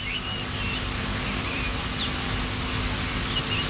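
Outdoor ambience: a few short bird chirps and whistles scattered through, over a steady high-pitched hiss.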